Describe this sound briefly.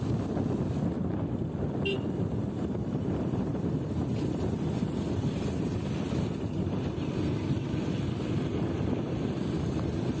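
Steady wind rush and road noise on a helmet-mounted microphone on a moving motorcycle.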